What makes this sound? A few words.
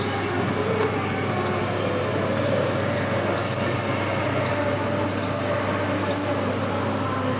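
chirping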